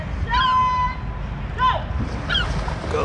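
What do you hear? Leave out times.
Wind rumbling on the microphone.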